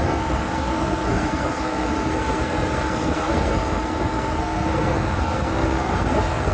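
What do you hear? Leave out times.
Engines of a procession of motor scooters and motorcycles riding past, their engine notes rising and falling as riders pass and rev.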